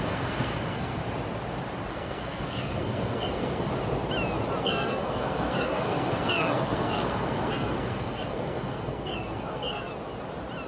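Sea waves washing with a steady rushing hiss; from about two and a half seconds in, a string of short, falling bird calls, about two a second.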